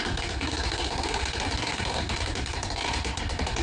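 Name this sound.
bead package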